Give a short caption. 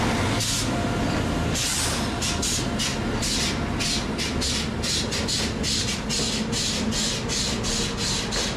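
A train passing on the adjacent track with a steady rumble.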